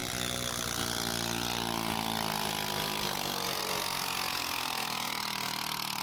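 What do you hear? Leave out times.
Pulling garden tractor's engine idling with a lumpy, rapid beat.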